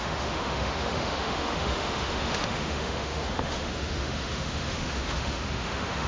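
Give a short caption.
Steady rushing of a mountain stream's water, with a few faint knocks.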